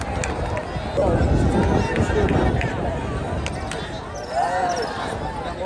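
Crowd of football spectators shouting and talking, with a few sharp knocks.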